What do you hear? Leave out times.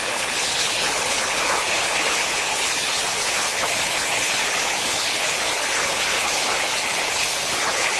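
CNC cutting torch cutting through steel plate.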